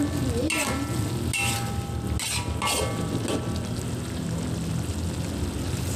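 Metal spatula scraping and knocking against a metal wok while stirring shredded chayote, the wok ringing briefly at each knock, about six knocks in the first three and a half seconds. After that only a steady sizzle of the chayote cooking in its liquid.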